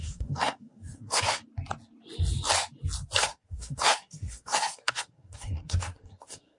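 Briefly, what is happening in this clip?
Bread dough kneaded by hand in a glass bowl: a quick, uneven run of short sticky squelches and tearing sounds as the dough is pressed, folded and pulled, with dull bumps underneath.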